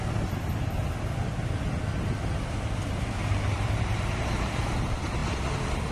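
Steady low engine rumble and road noise of slow driving, heard from close behind a Scania K360iB coach.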